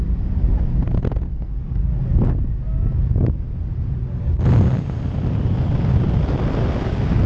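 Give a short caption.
Single-engine light aircraft's engine droning steadily inside the cabin, with a couple of short knocks.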